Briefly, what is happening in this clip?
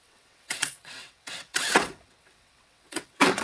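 Power drill with a hole saw cutting into the side of a plastic 5-gallon bucket: a few short bursts as the teeth bite the plastic.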